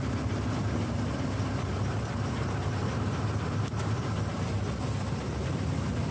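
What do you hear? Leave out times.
Combine harvester's diesel engine running steadily at low speed while the machine is driven and steered.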